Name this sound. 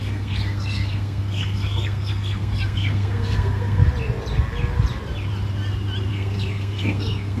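bird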